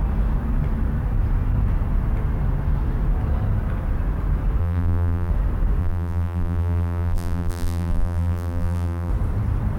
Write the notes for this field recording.
Train are passing by. In the same time a concert is taking place near Floridsdorf bridge.